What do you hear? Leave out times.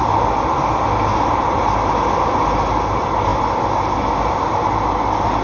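Keisei electric commuter train running, heard from behind the driver's cab: a rumble of wheels on rail with a steady motor whine.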